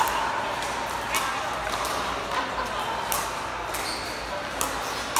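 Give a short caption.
Pickleball paddles striking a hard plastic ball during rallies: repeated sharp pops at an irregular pace, over crowd chatter.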